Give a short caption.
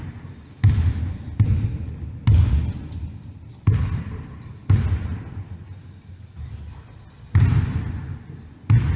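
Basketball bouncing on a wooden sports-hall floor.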